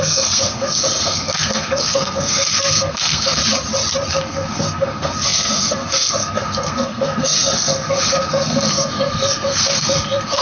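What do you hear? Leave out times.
A georgette dress and its clear plastic wrapping being handled: irregular rustling and crinkling, a dozen or so short swishes. Underneath runs a faint, steady, rapidly pulsing hum.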